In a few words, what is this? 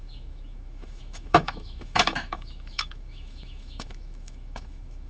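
ambience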